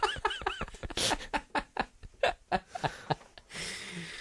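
Laughter: a voiced laugh in the first second, then a run of short breathy bursts of laughing that fade out.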